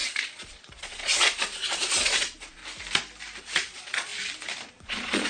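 Thin plastic packaging bag crinkling and rustling in irregular bursts as a TV remote control is unwrapped by hand, with a few light knocks of the remote being handled.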